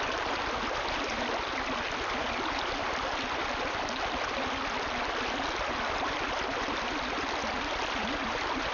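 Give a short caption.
Shallow, rocky creek rippling steadily over stones in a riffle.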